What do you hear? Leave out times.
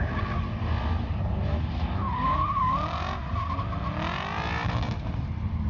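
Drift cars sliding sideways through the corners, tyres squealing and skidding while the engines rev up and down over and over.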